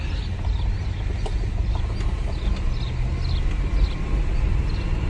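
Steady low rumble of engine and road noise inside the cabin of a 1971 Chevrolet Caprice sedan cruising along a road.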